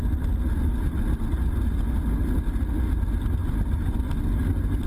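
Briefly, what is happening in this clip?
Steady, loud low rumble of wind buffeting the microphone of a bike-mounted GoPro, mixed with tyre noise from the moving bicycle.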